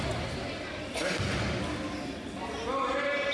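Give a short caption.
A basketball bouncing a few separate times on a hardwood gym floor, under echoing voices of players and spectators.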